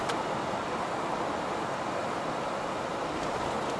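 Steady road and engine noise inside the cabin of a second-generation Toyota Vellfire minivan driving along at a steady pace, its 2.5-litre four-cylinder with CVT. A single short click sounds just after the start.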